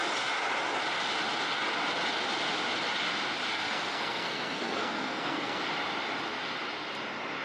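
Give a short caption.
Boeing 737-800's two CFM56-7B turbofan engines at take-off thrust during the take-off roll.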